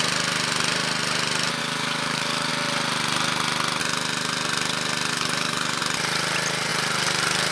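Walk-behind trencher's small petrol engine running steadily under load while its digging chain cuts a trench through dry, sandy soil.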